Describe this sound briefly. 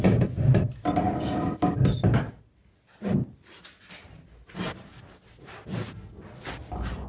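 Aerated concrete blocks being laid by hand: rough scraping and rubbing of block and tool against block and mortar, with a few sharp knocks.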